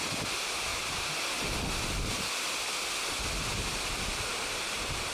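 Wind buffeting the microphone: uneven low rumbles that come and go over a steady outdoor hiss.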